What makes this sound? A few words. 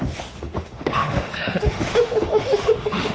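laughter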